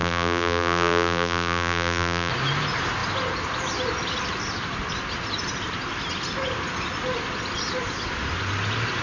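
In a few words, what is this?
engine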